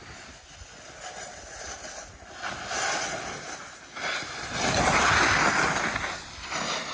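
Snowboard edges scraping and hissing over packed snow during turns down a slope. The scraping swells twice and is loudest about four and a half to six seconds in.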